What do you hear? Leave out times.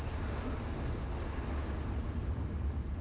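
Steady low drone of a vessel's engines running, with a broad rushing noise over it.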